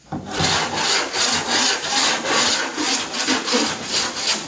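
Body file floated lightly over a sanded car door panel, a rasping scrape in quick repeated strokes that starts a little under half a second in. This is the check for high spots before filler, where high metal would be heard right away.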